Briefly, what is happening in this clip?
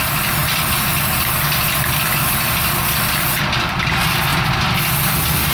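Aerosol spray paint can hissing as it coats steel key-base discs.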